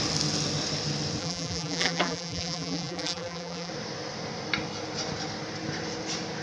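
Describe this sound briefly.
Bread slices toasting in butter in a nonstick frying pan.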